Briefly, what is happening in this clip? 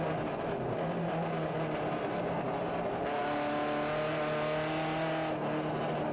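Volkswagen Gol rally car's engine heard from inside the cabin, driven hard on a gravel stage. The engine note holds steady for stretches.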